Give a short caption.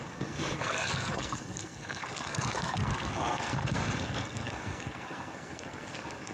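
Shallow seawater lapping and sloshing at a rocky shore, with wind on the microphone and a few scattered knocks.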